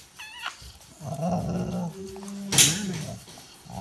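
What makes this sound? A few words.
dog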